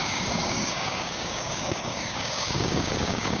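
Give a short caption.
Oxy-acetylene torch flame hissing steadily as it heats a car's rear wheel hub and bearing to loosen them.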